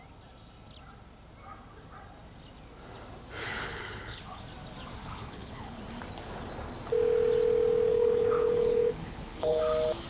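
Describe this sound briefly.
Telephone tones.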